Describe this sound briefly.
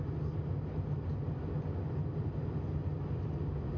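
Jet airliner cabin noise in flight: the engines and the rush of air past the fuselage make a deep, even rumble that never changes.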